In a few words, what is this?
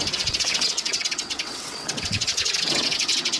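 insects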